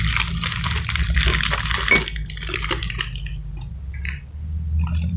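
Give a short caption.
Plastic Oreo cookie wrapper crinkling and rustling as hands work it open and pull the cookies out.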